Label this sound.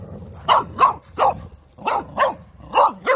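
dog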